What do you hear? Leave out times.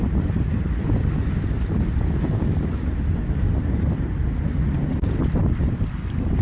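Wind buffeting the microphone in a steady rough rumble over open sea water.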